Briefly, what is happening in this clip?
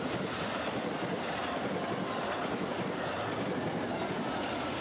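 Amtrak Downeaster's GE Genesis diesel locomotive sounding its horn in two blasts.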